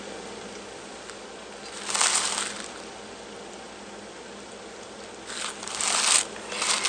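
Soft rustling and sliding on cloth as a glass bottle is turned on a cloth-covered table and hands brush the cloth, in three short bursts about one and a half, five and a half and six and a half seconds in, faint between them.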